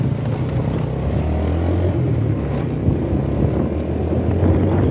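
Motorcycle engine running under way, with the rush of wind on the microphone; the engine note drops to a lower steady pitch about a second in.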